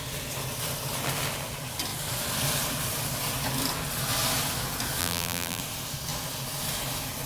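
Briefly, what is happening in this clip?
Steady sizzling hiss of thick ribeye steaks over a hot, flaring fire in a Kamado Joe Big Joe ceramic grill as the steaks are flipped with tongs.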